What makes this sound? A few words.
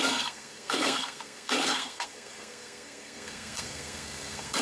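chainsaw starter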